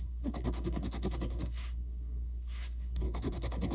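A coin scratching the coating off a paper scratch-off lottery ticket in quick, rapid strokes, with a brief pause about two seconds in.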